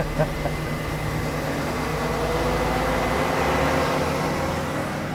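2008 GMC Sierra 1500's engine idling steadily, running again on its newly fitted alternator.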